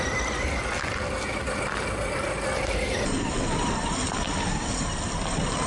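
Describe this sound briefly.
Scale RC crawler truck's electric motor and gearbox whining steadily, with a few sharp clicks as it drives over rough ground.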